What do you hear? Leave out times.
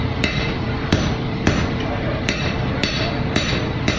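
Hand hammer striking red-hot 5/8-inch square steel bar on the anvil edge.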